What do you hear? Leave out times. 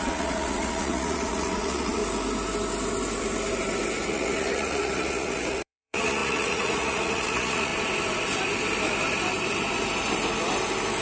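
Komatsu PC71 hydraulic excavator's diesel engine running steadily while the machine digs and moves soil.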